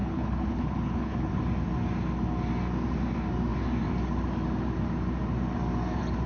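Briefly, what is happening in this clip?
A JCB 3DX backhoe loader's diesel engine runs steadily while the backhoe digs.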